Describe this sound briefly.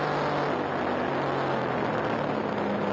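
Porsche 964 Turbo's air-cooled turbocharged flat-six heard from inside the race car's cabin at racing speed.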